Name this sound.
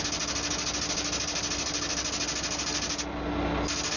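machine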